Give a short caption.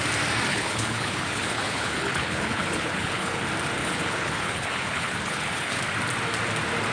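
Heavy rain pouring steadily onto wet paving and puddles, a continuous even hiss of falling water.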